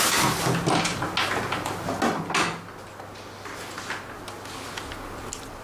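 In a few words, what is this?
cordless drill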